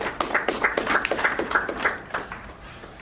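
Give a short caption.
Brief applause from a small audience.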